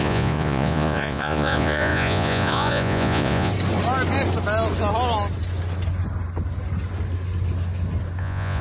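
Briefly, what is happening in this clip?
Tractor engine and small square hay baler running steadily at close range while baling.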